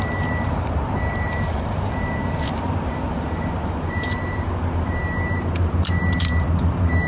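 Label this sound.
truck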